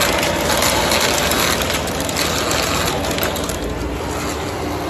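Lionel O gauge passenger cars rolling past on three-rail track, the wheels making a rapid clatter of clicks over the rail joints and switches. The clicking thins out after about three and a half seconds and the sound slowly fades as the last car goes by.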